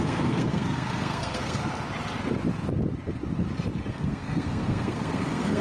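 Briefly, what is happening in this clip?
Street traffic with small motorbike engines running and passing, over a continuous low rumble.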